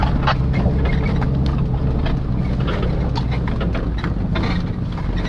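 Nissan Patrol 4x4 heard from inside the cab while driving slowly over a rough dirt track: a steady low engine drone with frequent clicks and rattles from the body and dashboard as it goes over the bumps.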